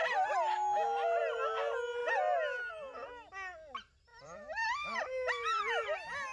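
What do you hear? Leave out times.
A pack of desi dogs howling together, several overlapping howls and yips at different pitches, one held low howl under the rest.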